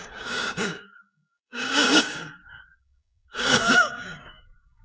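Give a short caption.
A wounded man's heavy, strained breaths, four in a row with a groan of voice in them, the laboured breathing of someone hurt and exhausted.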